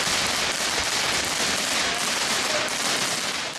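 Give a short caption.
Fireworks going off in a string of edited clips.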